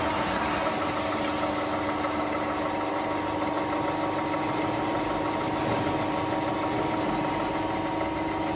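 Automatic circular cold saw running steadily with a constant hum as its HSS disc blade spins and feeds down toward a clamped bundle of square steel tubes. Near the end the sound gets suddenly louder and brighter as the blade starts cutting into the tubes.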